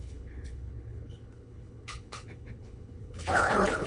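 A few light clicks over low room noise, then about three and a half seconds in a dog gives one short, loud snarl lasting under a second.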